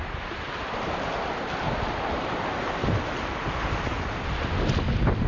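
Whitewater rapids rushing around a packraft, with paddle and wave splashes and wind buffeting the camera microphone. The splashing gets a little louder and busier in the second half.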